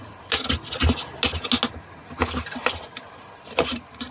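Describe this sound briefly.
Chef's knife cutting raw beef steak into cubes on a wooden chopping board.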